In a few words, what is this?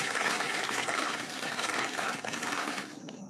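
sand cement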